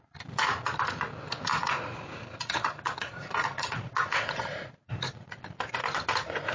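AA batteries being pressed into a plastic toy's battery compartment and the plastic toy being handled: irregular sharp clicks and taps, with a short pause about five seconds in.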